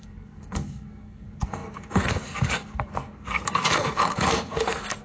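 Cardboard box and paper catalogue being handled: irregular rustling and crinkling that grows busier about halfway through, with a sharp tap near the end.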